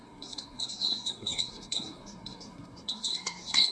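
Marker pen squeaking on a whiteboard in short, irregular high strokes as a word is written, with a louder cluster of squeaks near the end.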